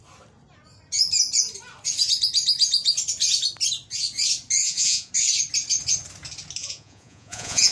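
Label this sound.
lovebird chick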